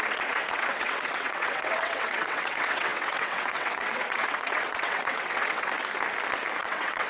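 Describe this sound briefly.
Theatre audience applauding steadily, a dense, continuous clapping.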